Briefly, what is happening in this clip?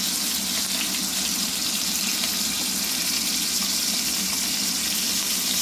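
Oil sizzling steadily around a whole tilapia frying in a little oil in a nonstick pan, with a steady low hum underneath.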